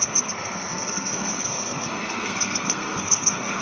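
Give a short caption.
Outdoor wildlife ambience.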